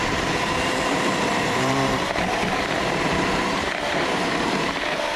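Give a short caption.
Parkside 20 V battery chainsaw running at speed: a steady electric-motor and chain whine that dips in pitch and recovers again and again.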